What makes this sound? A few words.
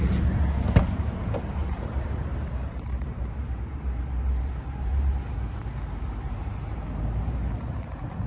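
rumble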